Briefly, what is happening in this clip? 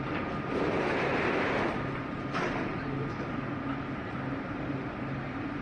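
Warsaw Metro train standing at an underground platform with its doors open, its equipment humming steadily.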